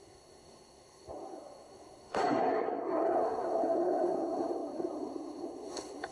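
A single gunshot about two and a half seconds in, sharp and loud, followed by a long echo that rolls on and dies away over several seconds.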